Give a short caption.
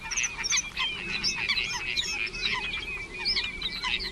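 Wild birds calling: many short, high chirps and twitters throughout.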